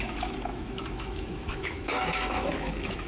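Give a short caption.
Small dog barking in high, short yaps, in several bouts with quieter gaps between.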